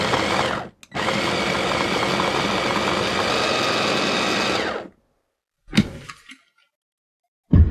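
Small electric food processor running in pulses as it cuts cold butter into flour: a short burst, a brief stop about a second in, then a steady run of about four seconds that cuts off suddenly. Two sharp knocks follow, about two seconds apart, as the plastic container is handled.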